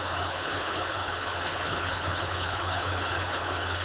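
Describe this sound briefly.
Schindler passenger lift car travelling down: a steady rushing travel noise with a low hum underneath.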